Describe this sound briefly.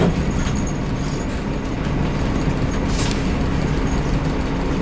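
Scania K360IB bus's DC13 inline-six diesel engine running.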